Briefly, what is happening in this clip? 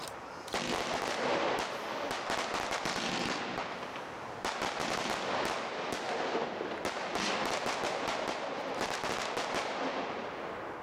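Fireworks cake (compound battery) firing its shots.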